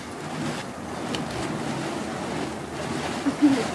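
Steady rushing whoosh of burning fire poi being swung on their chains, with a faint voice near the end.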